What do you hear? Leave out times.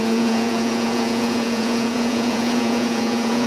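Preethi Zion mixer grinder running with tomatoes, sugar and water in its steel jar, grinding them into juice.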